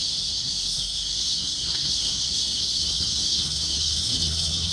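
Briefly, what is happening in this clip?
Steady high-pitched drone of a cicada chorus. Under it.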